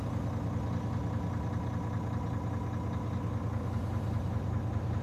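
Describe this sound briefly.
Scania G450's 13-litre straight-six diesel idling steadily, heard from inside the cab.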